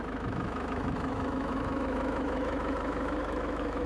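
Land Rover Freelander TD4's 2.2-litre four-cylinder diesel engine idling steadily.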